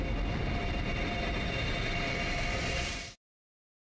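A steady low mechanical rumble with a few faint steady whining tones above it, like passing rail or heavy traffic noise, that cuts off abruptly about three and a half seconds in.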